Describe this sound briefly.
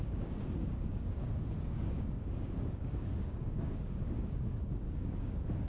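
Steady low rumble of wind buffeting the microphone on a moving car, mixed with road noise.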